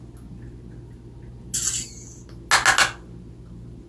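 A makeup brush swished briefly in a pressed bronzer compact, then a quick run of sharp taps of the brush against the compact, knocking off excess powder.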